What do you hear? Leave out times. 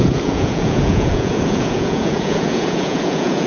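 Steady rush of river current flowing around a wading angler's legs, with wind rumbling on the microphone.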